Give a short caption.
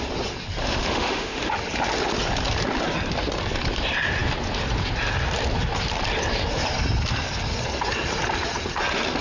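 Full-suspension mountain bike descending a dry, rocky dirt trail at race pace. Wind rushes over the camera microphone, and tyres crunching on dirt and stones mix with the rattle and knock of the bike over bumps.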